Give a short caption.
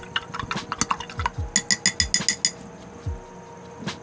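Acrylic paintbrush being rinsed in a glass jar of water: the brush swishes and clicks irregularly against the glass.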